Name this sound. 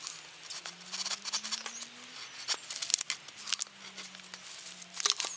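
insect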